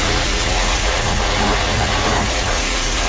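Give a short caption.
Pressure washer running, its jet of water hissing against an alloy wheel and tyre over a steady motor hum, blasting off brake dust and road grime.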